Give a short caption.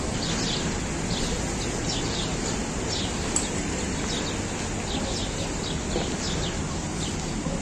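Many small birds chirping in short, high calls in the trees, over a steady hiss of outdoor background noise.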